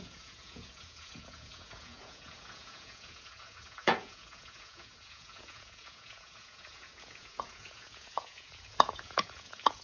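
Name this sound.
frying fish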